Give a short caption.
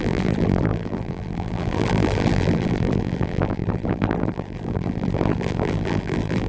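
A long freight train's hopper cars rolling past close by, steel wheels on the rails making a loud, steady rumble with rapid repeated clacks.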